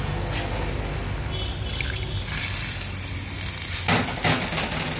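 Pot of pork curry simmering on a gas stove, a soft bubbling over a low steady rumble, with two sharp knocks about four seconds in.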